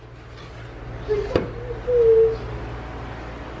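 Kitchen handling noise with a single sharp knock about one and a half seconds in, over a steady low hum that grows slowly louder.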